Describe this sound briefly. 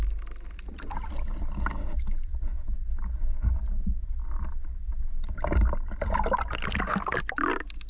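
Water churning and gurgling around an underwater camera, a steady low rumble under irregular splashing noise.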